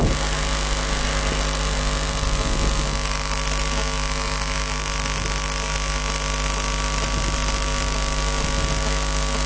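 Steady electrical mains hum with a stack of evenly spaced overtones, running unchanged at an even level.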